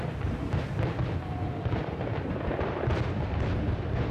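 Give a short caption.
Japanese aerial firework shells bursting in rapid succession, the booms overlapping into one continuous low rumble.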